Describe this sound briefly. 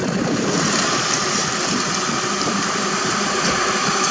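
Mitsubishi Fuso dump truck diesel engines running, loud and continuous.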